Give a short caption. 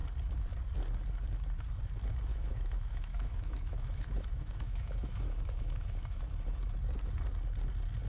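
Steady wind rumble buffeting the microphone, with road and tyre noise from a recumbent trike rolling along.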